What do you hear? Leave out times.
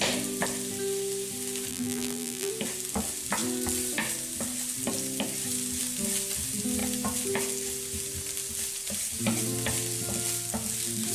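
Sliced onions sizzling in hot oil in a nonstick frying pan while a wooden spoon stirs them, scraping and tapping against the pan.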